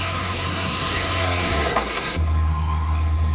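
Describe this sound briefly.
Heavy diesel earthmoving machines, a wheel loader and dump truck, running and working, with a few brief whines that rise and fall.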